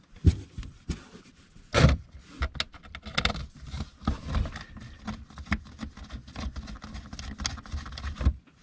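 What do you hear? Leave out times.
Knocks and rattles of the RV's lower dash panel being fitted back into place.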